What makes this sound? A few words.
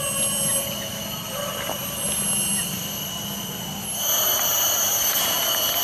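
insects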